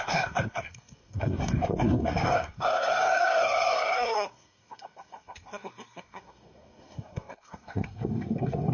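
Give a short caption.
A flock of chickens clucking, with roosters crowing several times.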